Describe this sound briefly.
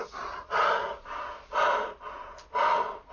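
A man panting hard from exertion after a set of push-ups.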